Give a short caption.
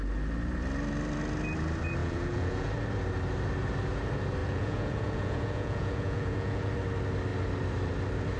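Snowmobile engine running under way.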